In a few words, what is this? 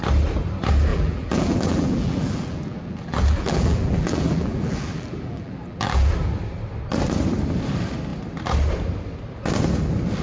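fireworks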